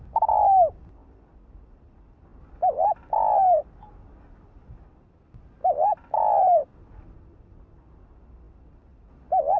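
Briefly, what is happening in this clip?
Spotted dove cooing.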